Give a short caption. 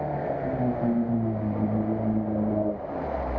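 Lada Niva's engine revving as it drives through deep water, its pitch rising and falling several times under load.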